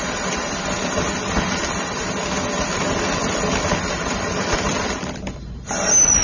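Anar (flower-pot fountain firework) erupting and spraying sparks with a loud, steady hiss. About five seconds in it cuts off briefly, then a second loud burst of hiss starts, with two falling whistles.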